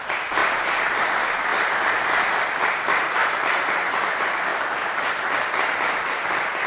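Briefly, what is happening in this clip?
Audience applauding.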